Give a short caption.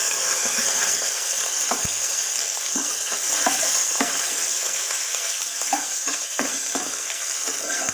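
Tempering of cumin, mustard seeds, green chillies and curry leaves sizzling steadily in hot oil in a metal pot. A spoon stirs it.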